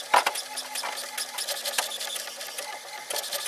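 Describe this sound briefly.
HP OfficeJet Pro 8035 inkjet printer printing its print-head alignment page: the print carriage shuttles back and forth with rapid clicking and whirring as the sheet feeds out. It ends with a sharp click and stops abruptly.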